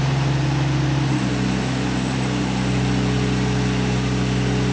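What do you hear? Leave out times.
Engine of a compact remote-controlled demolition machine running steadily as its hydraulic boom is moved. The engine note shifts to a new pitch several times.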